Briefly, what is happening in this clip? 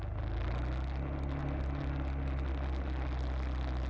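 Arctic Cat ATV engine running under way.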